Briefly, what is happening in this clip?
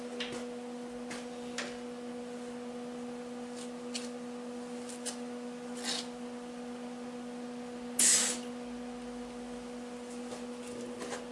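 Steady electrical hum made of a few fixed tones.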